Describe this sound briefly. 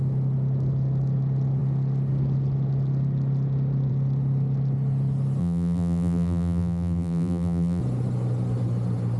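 Motorcycle engine running steadily at highway cruising speed, heard from the bike itself.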